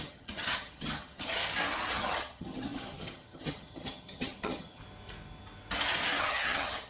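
A wooden spatula scraping and stirring dry sugar in a stainless steel frying pan, in a run of short rasping strokes. Near the end, a longer, louder rush as water is poured from a glass onto the sugar in the pan.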